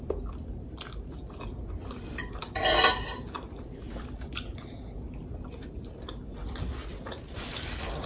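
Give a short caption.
Close-up chewing and mouth sounds of someone eating breakfast food, with scattered small clicks of a metal fork on a ceramic plate.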